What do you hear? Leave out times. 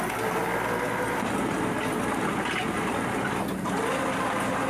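Excavator engine and hydraulics running while a Simex VSE 20 screening bucket turns and sifts soil through its screen.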